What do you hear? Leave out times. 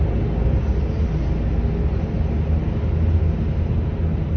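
Volvo B9TL double-decker bus's diesel engine running steadily, heard from inside the upper deck.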